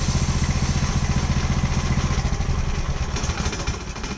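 Gasoline engine of a homemade portable bandsaw sawmill running steadily, then shut off about three and a half seconds in, its pulses slowing as it spins down.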